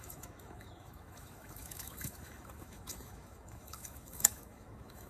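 Footsteps over rocks with a low wind rumble on the microphone, scattered small knocks, and one sharp click a little past halfway.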